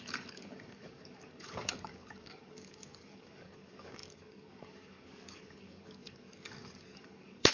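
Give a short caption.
Small pink water-filled rubber balloon squeezed in the hands with faint wet sounds.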